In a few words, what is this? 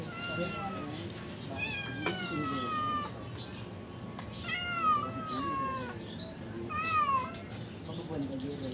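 cat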